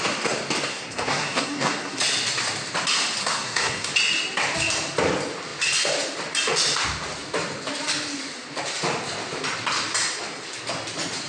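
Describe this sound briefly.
Irregular thumps and slaps, many in quick succession, from a barefoot martial artist performing a form: feet stamping on a tiled floor and hands striking his body and uniform.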